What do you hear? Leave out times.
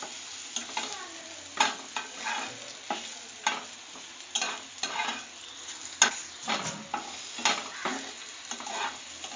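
Whole spices frying in mustard oil in a non-stick kadai on low flame: a gentle, steady sizzle, with a steel spatula scraping and stirring through the pan in repeated irregular strokes.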